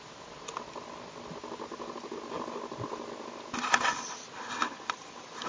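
Underwater ambience heard through a camera housing: a faint hiss with scattered clicks and a faint hum. About three and a half seconds in, louder crackling and knocking noise begins.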